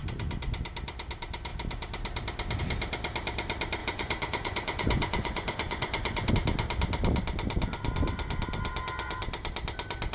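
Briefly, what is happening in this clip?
A fast, steady rattling clatter with a few low thumps as a SEPTA Silverliner IV electric train approaches.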